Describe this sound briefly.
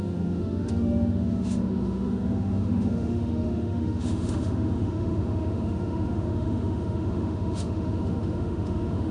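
Inside a regional passenger train under way: a steady low rumble of running noise.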